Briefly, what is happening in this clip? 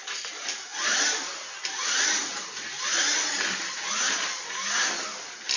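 Kyosho Mini-Z radio-controlled car's small electric motor and gears whining as it laps a tight track, the pitch rising over and over as it speeds up and dropping as it slows for corners.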